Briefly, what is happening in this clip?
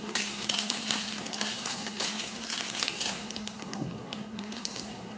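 Thin plastic parts bag crinkling and crackling irregularly as it is handled and opened, over a steady low hum.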